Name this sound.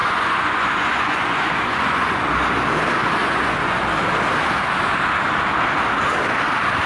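siren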